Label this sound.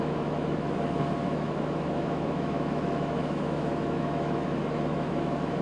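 bus engine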